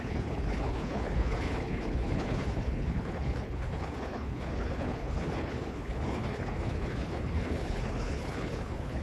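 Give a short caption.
Freight train of autorack cars rolling past close by: a steady rumble of steel wheels on rail.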